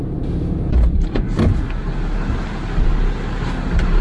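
Truck engine running low and steady, with two sharp knocks about a second and one and a half seconds in.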